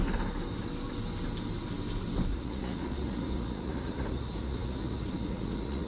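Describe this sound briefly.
Steady low rumble of a moving narrow-gauge railway carriage heard from inside, with a few scattered sharp clicks.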